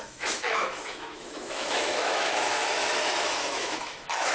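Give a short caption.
A long modelling balloon being blown up by mouth: hard, steady breaths of air forced into the balloon.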